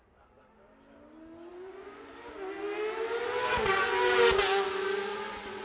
Jacksons Ln, Scarborough, UK - olivers mount road racing ... 2021 ...
bob smith spring cup ... 600cc heat 1 race ... dpa 4060s to MixPre3 ...